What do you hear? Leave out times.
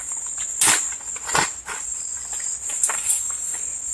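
A steady high insect drone, with scattered crackles and snaps of dry leaves and twigs being handled on the forest floor.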